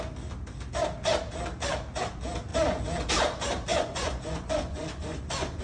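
Cordless drill running and working at a mortise lock's faceplate in a door, its bit biting in uneven grinding surges of about two a second over a steady motor whine. It stops shortly before the end.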